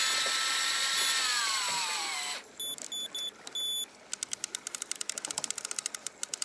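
Electric fishing reel winding in line: a steady motor whine that falls in pitch and stops about two and a half seconds in. A few short high beeps follow, then a fast run of ratchet-like clicks, several a second, through the rest.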